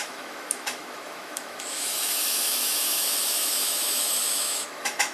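A steady hiss lasting about three seconds, starting about one and a half seconds in and cutting off fairly sharply, with a few sharp clicks before and after it.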